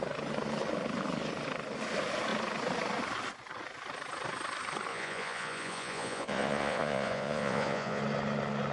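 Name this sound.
helicopter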